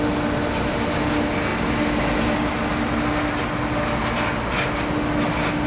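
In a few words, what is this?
farm machinery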